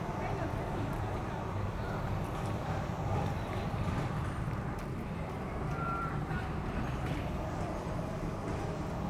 Gyumri, Arménie - Attraction park
Children, playing in an attraction park. Bumper cars and roller coaster. Armenian people is so kind that in the bumper cars area, they don't cause accidents ! This park so ramshackle, welcoming very poor people, that I was near to cry.